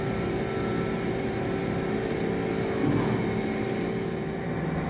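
Mori Seiki NT 4300 DCG/1500 turning and milling center running: a steady machine drone with several held tones, and a short louder sound about two and a half seconds in.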